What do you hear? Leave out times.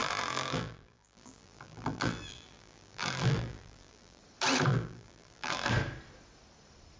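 Cordless impact driver running in a long series of short bursts, driving structural screws through a metal truss tie into a wooden roof truss and wall plate.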